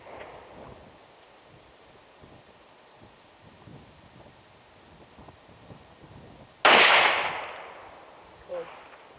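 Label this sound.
gunshot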